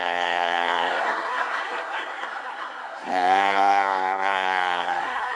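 Audience laughing, with two long held vocal sounds over it, each lasting one to two seconds, the second starting about three seconds in.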